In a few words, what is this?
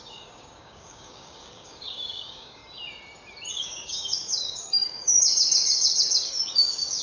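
bird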